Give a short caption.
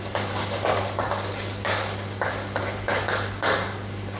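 Chalk writing on a blackboard.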